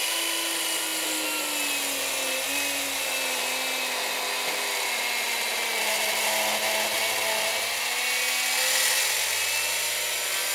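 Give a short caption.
Milwaukee M12 Fuel cordless circular saw with a 36-tooth finish blade making a maximum-depth cut through a hard maple block. The motor runs steadily under heavy load, and its pitch sinks slowly through the cut as the blade slows.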